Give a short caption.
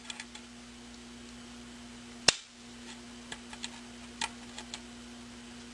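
Diagonal cutters snipping away the plastic ring around an antenna hole in a router case, each bite ending in a sharp snap as a piece breaks off.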